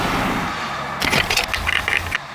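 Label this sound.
traffic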